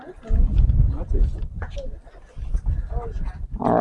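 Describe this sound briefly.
People lifting and unfolding a folding rooftop tent: scattered clicks and knocks of handling.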